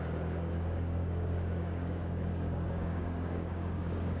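Motorcycle engine running at a steady, unchanging pitch while riding, with a steady rush of wind and road noise on the microphone.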